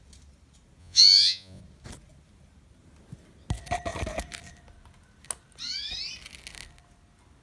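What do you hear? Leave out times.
Canaries calling.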